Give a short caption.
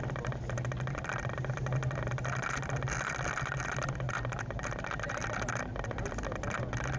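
Idling vehicle engine with a steady low hum, over a busy noise with small rattles and clicks.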